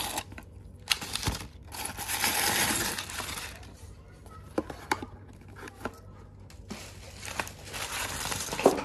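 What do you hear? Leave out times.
Toy packaging being unwrapped by hand: printed paper and foil-like plastic wrappers crinkling and tearing in irregular bursts, with short pauses and scattered small clicks.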